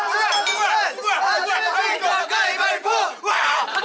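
A group of young men shouting over each other, loud and excited, with laughter mixed in.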